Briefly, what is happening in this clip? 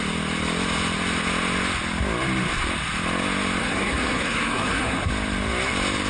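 Motocross bike's engine revving up and down as it is ridden round a dirt track, heard from a helmet-mounted camera with wind noise over the microphone.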